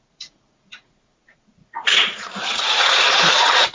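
Applause starts suddenly about halfway in, after near silence with a couple of faint clicks, and carries on steadily.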